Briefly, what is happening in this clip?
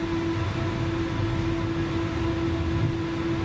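71-911EM 'Lvyonok' tram running slowly on its rails, heard from inside: a steady electrical hum over a low, uneven rolling rumble.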